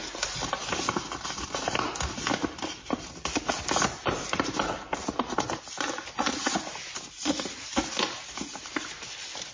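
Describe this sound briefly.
A sheet of paper rustling and crinkling as it is folded and creased by hand, in irregular soft crackles.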